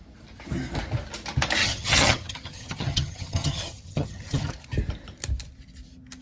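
A sheet of paper being handled and laid flat on a wooden tabletop: rustling with a brief louder crackle about two seconds in, and scattered light taps and knocks.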